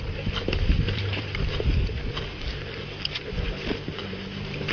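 Footsteps and gear rustling while hiking on a dirt trail: irregular soft ticks and scuffs over a low rumble on the microphone.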